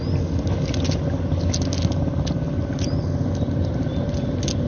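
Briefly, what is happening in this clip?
Wet nylon cast net being pulled and handled in shallow water, giving scattered crackles, squishes and scrapes as the catch is worked out of the mesh. A steady low hum runs underneath.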